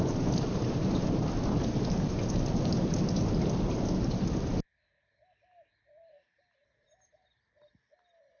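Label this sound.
rain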